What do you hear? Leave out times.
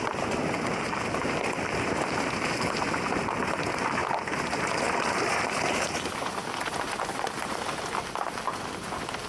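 Car rolling over a loose gravel road: tyres crunching.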